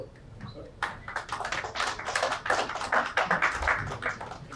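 Audience applauding: a patter of many hand claps that starts about a second in and dies away near the end.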